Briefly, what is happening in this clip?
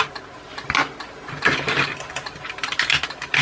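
Small metal tools prying at the plastic clip-together gearbox housing of a toy RC car: irregular clicks, taps and scrapes of metal on hard plastic.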